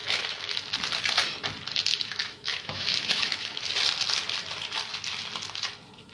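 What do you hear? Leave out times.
Sheet of baking parchment paper being folded and creased by hand, crinkling and rustling.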